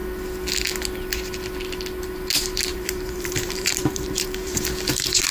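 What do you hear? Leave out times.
Wrapping being torn and crumpled off a board game box by hand.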